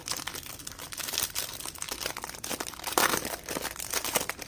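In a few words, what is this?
cellophane wrapper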